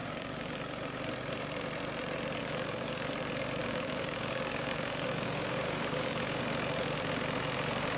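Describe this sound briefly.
Small petrol engine of a Rotakt walk-behind mower running steadily as it cuts through tall grass.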